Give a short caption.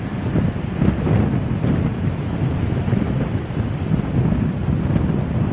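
Wind buffeting the microphone: a steady, loud, low rumble.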